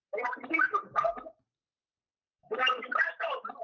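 A voice coming through a very bad online call connection, garbled and unintelligible. It breaks up into two short stretches with dead silence between them.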